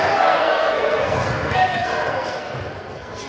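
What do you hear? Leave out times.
Several voices shouting at once in two long swells, over scattered dull thuds of bare-fisted punches and kicks landing on the body in a full-contact karate bout.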